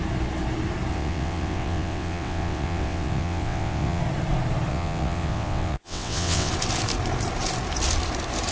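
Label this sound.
plastic bag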